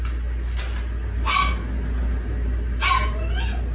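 A small dog giving two short whines, about a second and a half apart.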